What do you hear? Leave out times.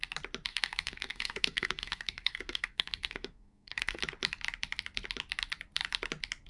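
Fast, continuous typing on a KBD67 Lite R3 mechanical keyboard fitted with Akko Lavender Purple tactile switches lubed with Krytox 205g0, with a few brief pauses between bursts of keystrokes.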